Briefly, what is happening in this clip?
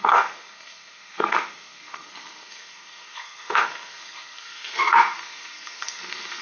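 Kitchen knife slicing a large zucchini on a cutting board.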